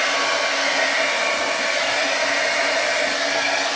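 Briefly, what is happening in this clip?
Handheld hair dryer running steadily: a rushing blast of air with a motor whine.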